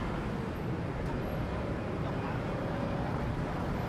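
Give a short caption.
Busy city street: a steady din of road traffic, cars and motorbikes passing.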